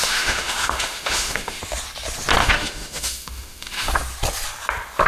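Pages of a grammar book being leafed through by hand: paper rustling and flicking in irregular short crackles, with two louder handling bumps about two and a half and four and a half seconds in.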